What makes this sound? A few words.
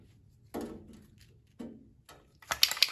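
spray can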